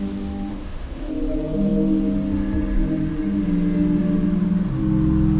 michelau, church, bells and choir
Nearby the church in front of a house where someone does the dishes. The organ sound from inside the church, then the hour bells of the church followed by the distant sound of the church choir and a train passing by on a windy summer morning.
Michelau, Kirche, Glocken und Chor
Bei der Kirche vor einem Haus, wo jemand den Abwasch macht. Die Orgel ertönt aus der Kirche, dann die Stundenglocke, gefolgt von einem entfernten Laut des Kirchenchors. Ein Zug fährt vorbei an einem windigen Sommermorgen.
Michelau, église, cloches
A proximité de l’église devant une maison où quelqu’un fait la vaisselle. Le son de l’orgue en provenance de l’église, puis le carillon de l’église de l’heure juste suivi du bruit distant de la chorale paroissiale et un train qui passe, sur fond de matin d’été venteux.
Project - Klangraum Our - topographic field recordings, sound objects and social ambiences
Bourscheid, Luxembourg